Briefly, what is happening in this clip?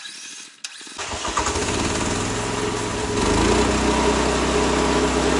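Gasoline engine of a homemade band sawmill starting: a few short cranking sounds.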